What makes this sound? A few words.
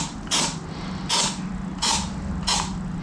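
spray paint can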